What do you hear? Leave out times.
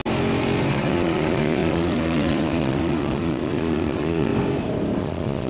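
Engine of an open off-road buggy running at a steady cruising speed.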